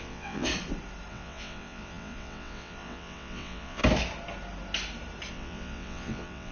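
Steady low hum inside a passenger train carriage, with a few sharp knocks and clunks, the loudest about three and a half seconds in.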